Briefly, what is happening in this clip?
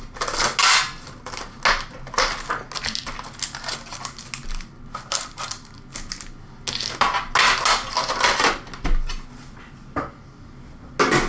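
Hockey card packs and a card tin being handled and opened on a counter: wrappers tearing and crinkling in short stretches, with irregular sharp knocks and clatter as boxes and the tin are picked up and set down.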